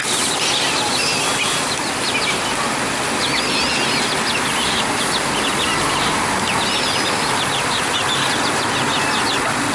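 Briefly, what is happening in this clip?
Bantam chickens: a hen clucking and small chicks peeping, fairly quietly, with a few sharp clicks here and there.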